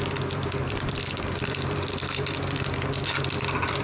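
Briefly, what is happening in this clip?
Candy bar wrapper crinkling as it is opened by hand: a continuous run of small crackles and clicks.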